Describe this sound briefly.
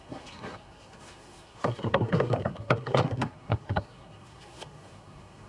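A wooden beehive box and its lid being handled.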